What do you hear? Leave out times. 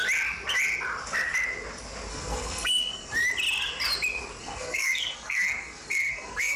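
Caged tledekan flycatcher singing: phrases of short, clear whistled notes that slide up and down, repeated with brief pauses.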